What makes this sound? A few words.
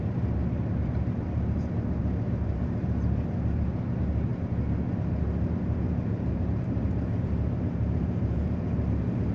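boat engine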